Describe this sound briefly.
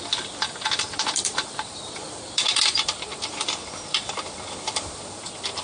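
Scattered light metallic clicks and taps from main bearing caps being seated on the crankshaft of a 308 V8 block and their cap bolts being started by hand, not yet torqued.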